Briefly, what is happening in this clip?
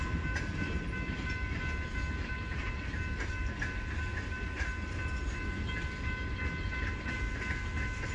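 Freight train of tank cars and hopper cars rolling past at a grade crossing: a steady rumble with wheels clicking over the rail joints. Several steady high tones sound over it.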